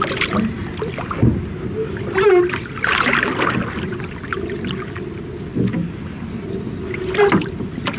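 Hand-hauling of a fishing hook line over the side of a wooden boat: scattered small knocks and handling noises, with a brief louder rustle about two and a half seconds in.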